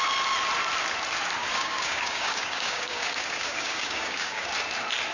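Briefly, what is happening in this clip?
A large crowd applauding steadily.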